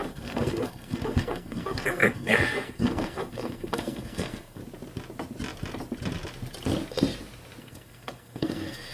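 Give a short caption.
A plastic pick scraping sticker residue off the Pioneer DJM-400 mixer's top plate.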